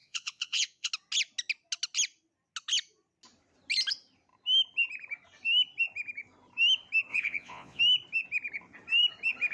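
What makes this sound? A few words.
shrike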